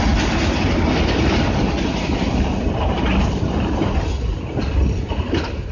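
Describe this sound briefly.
Loaded coal hopper cars of a freight train rolling slowly past: a steady low rumble with sharp, irregular clacks as the wheels cross rail joints.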